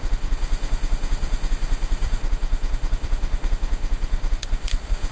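Two sharp computer mouse clicks close together near the end, over a steady low buzzing hum that flutters about ten times a second.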